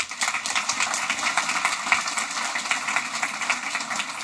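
Audience applauding: many hands clapping, starting suddenly and slowly thinning out toward the end.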